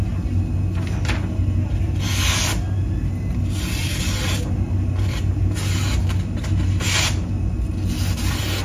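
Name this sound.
knife cutting card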